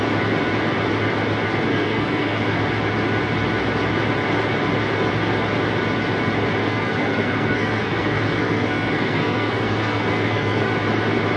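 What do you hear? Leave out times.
Rice seed cleaning and sorting machine running steadily: a continuous mechanical drone with a low hum and a steady level throughout.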